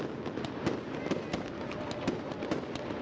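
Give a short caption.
Aerial fireworks display going off in a steady barrage.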